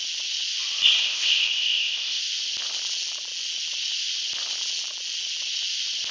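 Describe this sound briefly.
Steady analogue static hiss, as from old videotape noise.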